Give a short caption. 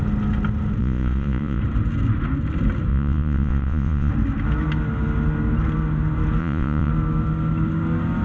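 Classic hatchback race car's engine heard from inside the stripped cockpit, running hard at racing speed.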